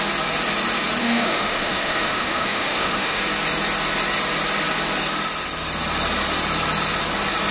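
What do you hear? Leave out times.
Electric wood lathe running steadily while a hand chisel cuts the spinning wooden workpiece.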